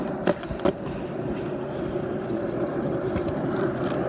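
Penny board's small wheels rolling steadily over a concrete driveway, a continuous rumble, with two sharp clacks within the first second.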